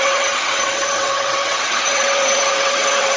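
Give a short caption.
Dyson DC07 upright vacuum running with its small hose brush tool drawn over a mattress. It is a steady motor whine with a clear tone, which dips briefly a few times as the tool moves.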